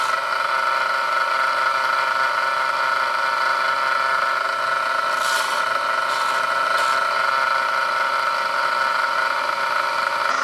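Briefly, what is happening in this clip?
Restored chainsaw-chain grinder running, its abrasive wheel grinding the chain's cutters.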